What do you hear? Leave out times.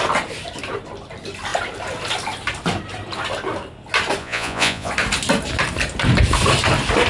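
Siberian husky puppy pawing and splashing water in a plastic tub.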